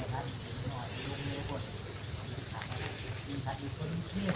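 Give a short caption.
Steady high-pitched insect chorus droning without a break, with faint voices in the background now and then.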